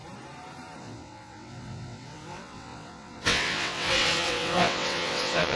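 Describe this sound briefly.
A Formula 1 car's turbocharged hybrid V6 engine pulling away from the pit box down the pit lane, faint, its note rising and falling.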